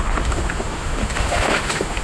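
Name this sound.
water splashing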